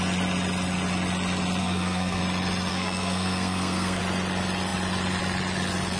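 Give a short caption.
Diesel tractor engines running steadily under load in a tractor tug-of-war pull, a loud, even drone.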